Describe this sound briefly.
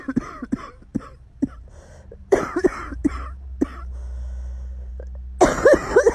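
A person coughing in repeated fits, each a quick run of short coughs.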